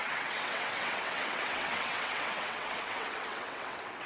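Audience applauding, a dense steady patter of clapping that eases off slightly near the end.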